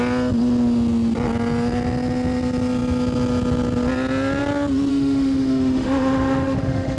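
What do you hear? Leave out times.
2013 Kawasaki Ninja ZX-6R 636's inline-four engine running through an M4 aftermarket exhaust while riding. Its note climbs in pitch and eases off again several times as the throttle opens and closes.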